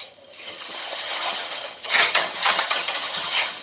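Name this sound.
garage door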